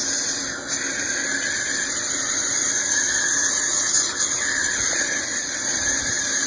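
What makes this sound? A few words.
aerosol spray can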